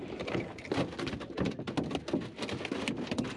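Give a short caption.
Knocks and clatter of a fibreglass boat's deck fish-box hatch being lifted open and handled as a flounder is laid in on the ice and the lid is pushed shut.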